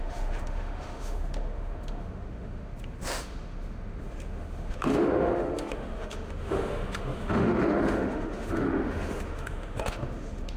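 People eating face-down from plastic plates without hands: clicks and knocks of the plates and bits of chewing and slurping, with a few loud noisy bursts about halfway through.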